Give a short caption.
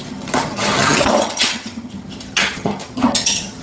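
Irregular clicks, scrapes and rustles of hands working self-adhesive edge strip on a plywood floor: cutting it with a utility knife, peeling off the backing and pressing the strip down.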